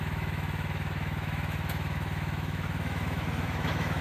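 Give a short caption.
A Wood-Mizer LX55 sawmill's 14 hp Kohler Command Pro engine running steadily, with a few short knocks over it.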